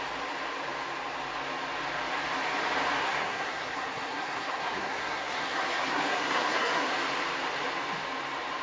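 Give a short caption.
A 16-inch (42 cm) ocean drum tilted slowly back and forth.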